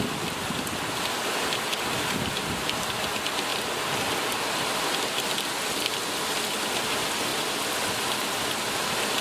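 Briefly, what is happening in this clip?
Heavy rain pouring down onto a flooded street and nearby roofs: a loud, steady, dense hiss of falling water that does not let up.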